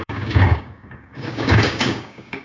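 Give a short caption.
Dishwasher rack being slid on its rails with the dishes in it rattling, in three bursts with knocks, after the wash cycle has finished.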